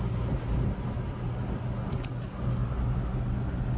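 Truck cab interior at highway cruising speed: a steady engine drone with a constant low hum under road and tyre noise.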